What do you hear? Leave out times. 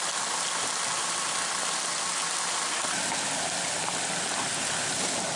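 Steady rush of creek water, with a Mercedes-Benz G-Class off-roader's engine running low beneath it as the vehicle crawls through the stream bed.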